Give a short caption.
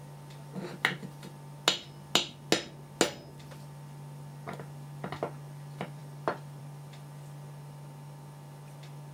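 Sharp metal clicks and knocks of a Char-Lyn hydraulic steering valve body and its parts being handled and tapped against a steel workbench.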